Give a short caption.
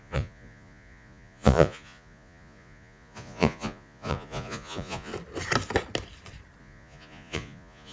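Cardboard model-car box and its card insert being handled by hand: scattered light taps, clicks and scrapes.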